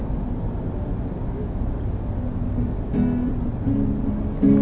Young people are sitting on benches in a park in Yakutsk, the capital of the Sakha republic. The benches are around the Taloye lake, where there are lot of mosquitoes in the evening. The evening is hot and full of smoke. The young people are laughing, playing the guitar and talking. Talks by other visitors of the park can also be heard.
These people may sound so careless if you take into account the current war situation. However, many young people over there seem to be anti-militaritstic, having to somehow live far away from Moscow and still be engaged in the political proceses.